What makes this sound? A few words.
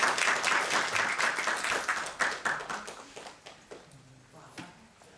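applause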